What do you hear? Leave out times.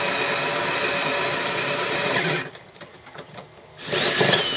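Power drill boring out a hole in a cast aluminium base for a milling-machine bed. A few short trigger blips come first.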